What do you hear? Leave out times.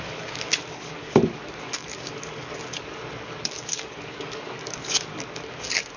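Garlic cloves being peeled with a small kitchen knife over a plate: irregular sharp clicks and crackles of the papery skin, with the odd light tap on the plate.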